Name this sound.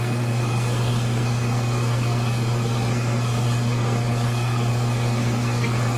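lathe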